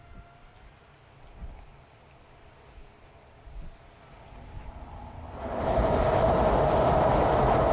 Brugmanpad, Culemborg, Netherlands - Train bridge, boats on river
Train over bridge, boat transporting liquid gas, waves. Zoom H2n & 2x hydrophones